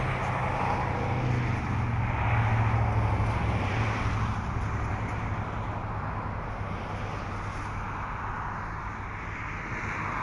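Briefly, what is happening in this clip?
Traffic passing on a highway: tyre noise swells and fades as vehicles go by.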